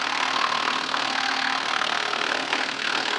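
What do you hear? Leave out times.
OX-8000 8-inch PTO-driven wood chipper running with its power-feed rollers pulling long branches in and the knives chipping them steadily.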